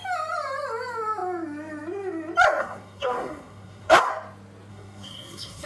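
German Shepherd giving a long, wavering howl that slides down in pitch, broken by two loud barks about a second and a half apart, each followed by a shorter falling whine.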